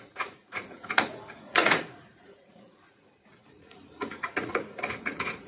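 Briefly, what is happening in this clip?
Small screwdriver working the screw terminals of a Sony car amplifier while speaker wire is fastened: scattered sharp clicks and light metal scrapes.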